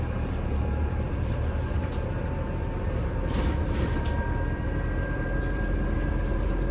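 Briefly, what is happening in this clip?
Scania CN280UB city bus running on compressed natural gas through its 280 hp Scania OC09 five-cylinder gas engine, heard from inside the passenger cabin while under way: a steady low rumble with a faint whine that climbs slowly, and a few short rattles.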